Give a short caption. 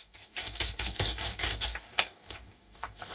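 A brush scrubbing dirt off an Amiga A600 motherboard: runs of quick, scratchy bristle strokes with short pauses between them.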